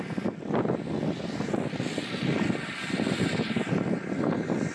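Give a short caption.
Vintage tractor engine running under load as it pulls harrows across ploughed ground, heard from across the field.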